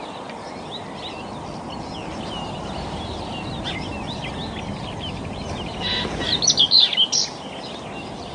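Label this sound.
songbird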